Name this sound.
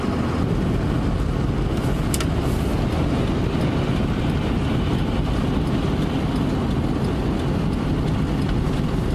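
car interior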